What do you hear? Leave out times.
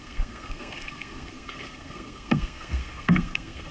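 Plastic tandem kayak being paddled.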